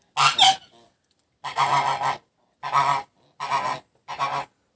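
Domestic geese honking: about five loud honks in a row, roughly one a second, the second one the longest.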